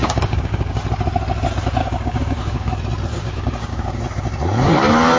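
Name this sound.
engine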